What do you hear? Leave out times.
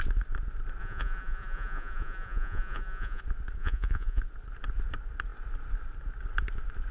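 Mountain bike descending rough rocky singletrack, heard from the rider: wind buffeting the microphone, with tyres rolling over stones and the bike rattling in many sharp clicks over a steady high whir.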